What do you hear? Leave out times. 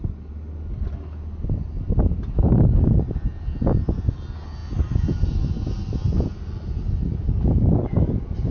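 Boardwalk repair-site noise.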